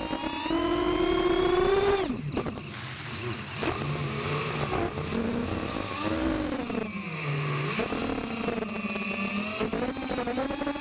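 FPV racing quadcopter's motors and propellers whining, the pitch rising with throttle, dropping abruptly about two seconds in as the throttle is cut, wavering up and down through the middle, then climbing again near the end.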